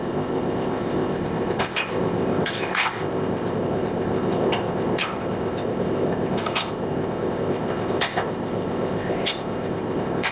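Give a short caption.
Steel locking C-clamps clicking and clanking against a heavy steel angle and a steel welding table as they are worked open and shut, a dozen or so irregular sharp knocks, over a steady machine hum.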